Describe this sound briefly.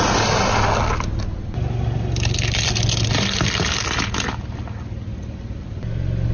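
A car tyre rolling slowly over objects and crushing them, over a low steady hum.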